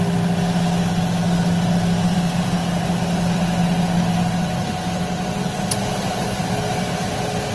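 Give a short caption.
Heavy diesel engines of earthmoving machines running steadily.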